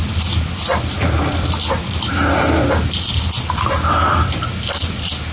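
Straight razor shaving through lathered beard stubble: a series of short, faint scrapes.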